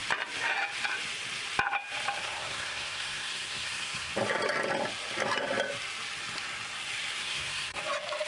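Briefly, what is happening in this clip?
Steak sizzling in an iron skillet over a wood fire: a steady hiss of frying fat.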